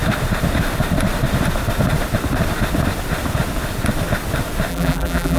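A dog's trotting gait heard through an SJ4000 action camera strapped to its chest harness: steady rhythmic thumping, about four to five a second, as its paws strike the ground and the camera jostles against its chest. A sharp click near the end.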